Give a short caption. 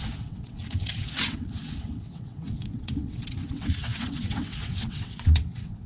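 Paper and fabric pages of a handmade, stitched junk journal being turned by hand: a run of soft rustles and crinkles, with a few sharper page flips standing out.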